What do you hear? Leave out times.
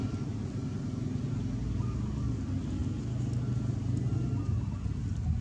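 Steady low engine rumble of a running motor vehicle, with a few faint clicks.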